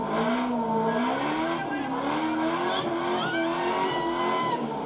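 Race car engine revving up and down in quick swings while the car is drifted, heard from inside the cabin, with some tyre squeal. It comes through a TV speaker and sounds thin and boxy.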